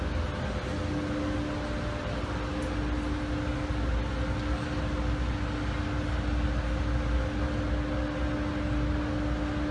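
Automatic car wash running: a steady rush of spraying water on a van, with a constant machinery hum underneath.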